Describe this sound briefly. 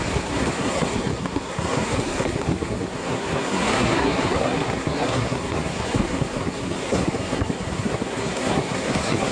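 Train running along the rails, heard from on board: a steady rumble of wheels and motor.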